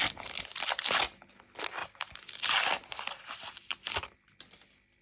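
Foil wrapper of a Panini Adrenalyn XL trading-card booster pack being torn open and crinkled by hand, in a run of short crackling tears over about four seconds.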